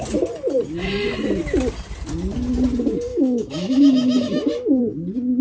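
Feral pigeon cooing in a continuous run of rising-and-falling coos, which the keeper hears as angry scolding. Two short bursts of rustling, about a second in and around four seconds in.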